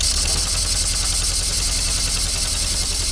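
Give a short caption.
1952 Fordson E83W's 1172 cc side-valve four-cylinder engine running steadily with no choke, soon after its first start in over four years.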